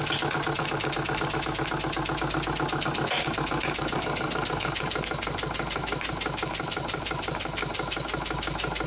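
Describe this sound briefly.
KMV vertical toy steam engine running steadily on live steam under load, driving a belt-driven fan, with a rapid, even beat. Several sharp clicks stand out over it.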